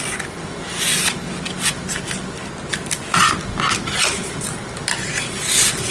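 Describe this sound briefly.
Cardstock tags and cards being handled and slid into paper pockets: soft rustling and scraping of paper.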